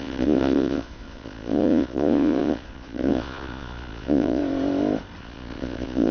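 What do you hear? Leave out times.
Dirt bike engine ridden hard through tight turns: the throttle is snapped open and shut again and again, so the pitch rises and drops in short bursts.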